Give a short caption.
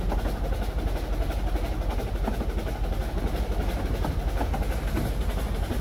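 Narrow-gauge steam train running along the line: a steady rumble with the irregular clatter of the wheels on the rails.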